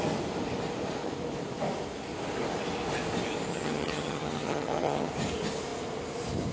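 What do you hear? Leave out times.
Siemens C651 metro train pulling out of the station: its traction motors hum with a steady tone over the rumble of the wheels on the rails.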